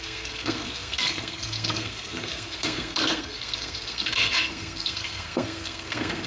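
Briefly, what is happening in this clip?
Garlic and onion sizzling in hot oil in a stainless steel wok, with a metal spatula scraping and clinking against the pan at irregular moments as they are stirred.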